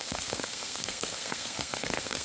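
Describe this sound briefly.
Steady rain in a forest, with many separate drops striking close by over a constant hiss of rain.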